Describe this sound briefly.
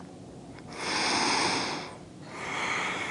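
A person breathing deeply and audibly during a held yoga pose.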